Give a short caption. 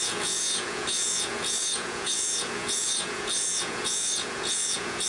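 Surface grinder wheel running, grinding the flank of an Acme thread tool bit on its final cut.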